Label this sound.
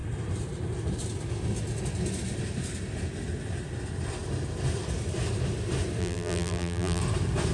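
freight train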